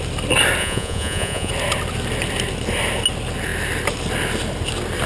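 Footsteps crunching along a dry dirt trail with gear rustling, a soft step every half second or so, and one sharp click about three seconds in.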